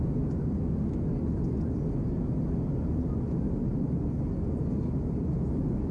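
Steady, loud cabin roar of an Airbus A330-200 in climb-out after take-off, heard from a window seat by the wing: jet engine and airflow noise, deep and unchanging.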